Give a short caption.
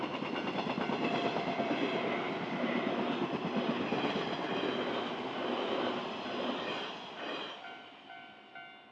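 A JR 183 series electric train approaches and passes, its running noise building to a peak and its wheels clicking over the rail joints.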